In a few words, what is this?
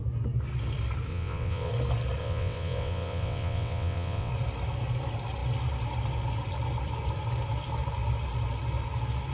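water tap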